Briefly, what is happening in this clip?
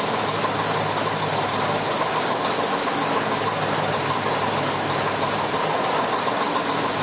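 Diesel engine of a crane lorry running steadily, powering the hydraulic crane for a heavy lift, with a low hum and a steady whine over it.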